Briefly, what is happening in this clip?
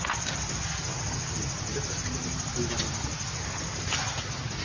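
Forest ambience.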